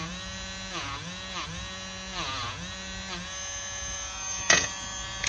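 Small handheld rotary tool running with a steady whine, its pitch dipping four times as the spinning disc bit is pressed against a small metal lighter part. Two sharp clicks come about four and a half seconds in, and the motor stops just before the end.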